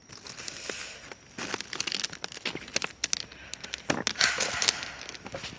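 Irregular rustling, crackling and crunching close to the microphone: handling noise of a hand-held phone being moved about while walking along a gravel railway track.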